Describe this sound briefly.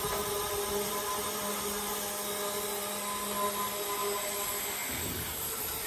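Automatic high-speed circular cold saw running with a steady multi-tone whine while it cuts off thick-wall metal tube.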